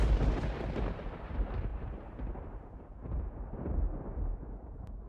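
A loud, deep rolling rumble that starts suddenly and slowly fades away over several seconds.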